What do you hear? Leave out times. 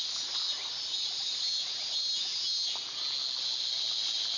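Chorus of higurashi cicadas (Tanna japonensis) calling: a dense, high-pitched pulsing shrill that swells and eases.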